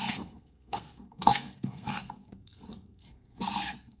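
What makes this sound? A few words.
spoon and bowl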